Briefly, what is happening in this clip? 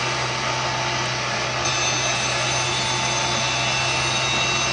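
Electric drive motor of a SkyRC 1/4-scale RC motorcycle spinning on the bench with a steady hum.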